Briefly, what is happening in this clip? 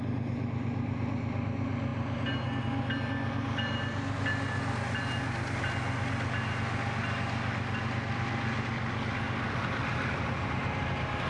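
Diesel locomotives of a BNSF freight train running close by, their engines making a loud, steady low drone.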